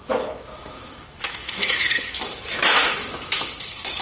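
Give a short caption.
Irregular metallic clinks and rustling as a steel garage door torsion spring is handled and pushed together by hand and a tape measure is laid along it to take its compressed length.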